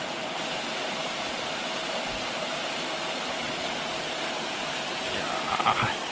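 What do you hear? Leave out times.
Steady splashing hiss of a pond aerator churning the water.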